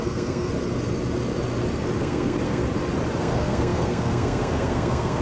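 Brand-new 2024 Concord 4AC16L two-ton air conditioner condensing unit running steadily just after startup: the condenser fan blowing air with a steady compressor hum underneath. It is already pushing out hot discharge air.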